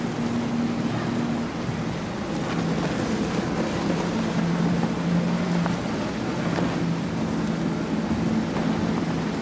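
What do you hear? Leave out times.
Outboard motors of center console powerboats running steadily, their engine tone shifting slightly in pitch, over a constant rush of wind and water.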